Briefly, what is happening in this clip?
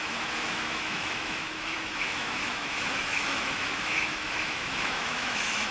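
Jet ski engine running steadily at idle.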